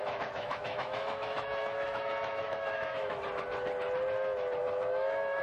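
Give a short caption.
Southern Pacific five-chime steam whistle on Sierra Railway No. 34 sounding one long continuous blast, a chord of several tones.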